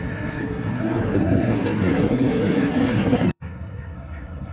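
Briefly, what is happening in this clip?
Freight locomotive air horns sounding a multi-note chord in repeated blasts, from two trains one after the other. In each.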